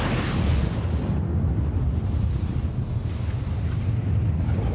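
Sustained deep rumble of a thermonuclear explosion, laid over film of the fireball: a steady, unbroken noise heaviest in the bass, with no separate bangs.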